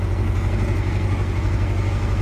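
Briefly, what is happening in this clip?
Honda CBR600 sport bike's inline-four engine idling steadily with an even low pulse.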